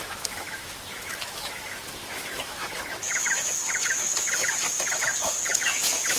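Forest ambience: a bird calls in short double chirps about twice a second over scattered sharp clicks, and a steady high-pitched whine starts suddenly about three seconds in.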